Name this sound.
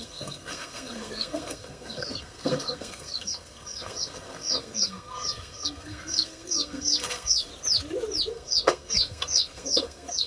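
bird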